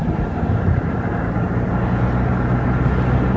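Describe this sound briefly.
Small car driving slowly on a gravel road, heard through an open car window: a steady engine hum under the noise of tyres rolling over loose stones.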